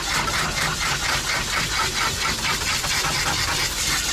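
Water spraying from a bathing hose with a scrubber nozzle into a wet husky's coat: a steady hiss that pulses quickly and evenly, about seven times a second.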